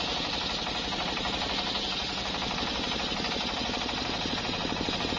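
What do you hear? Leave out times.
Engine-driven circular sawmill blade ripping through a teak log, a steady high-pitched cutting sound over the engine's fast, even pulse.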